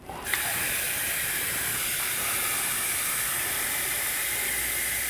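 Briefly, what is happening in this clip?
Kitchen tap running water into a saucepan.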